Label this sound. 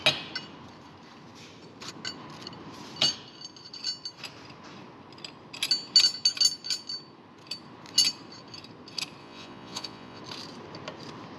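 drill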